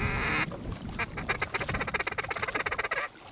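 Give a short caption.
Mallard duck call blown in loud runs of quacks to bring down a high flock of migrating mallards.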